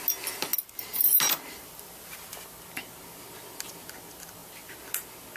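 Handling clicks and a precision pentalobe screwdriver working the bottom screws of an iPhone 5: a few clicks, a short scraping rustle about a second in, then faint scattered ticks and one sharp click near the end.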